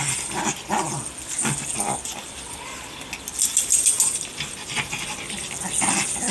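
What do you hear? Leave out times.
A small dog being walked on a leash, with irregular scuffs, clicks and knocks.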